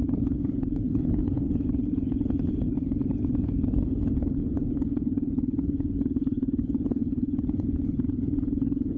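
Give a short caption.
Trail motorcycle engine running at a steady pitch while riding a rough gravel track, over a continuous rough low rumble.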